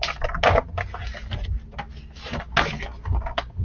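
Picture book being handled as its page is turned: a few soft, sharp clicks and rustles of paper, the strongest near the start and a little before three seconds in, over faint room hum.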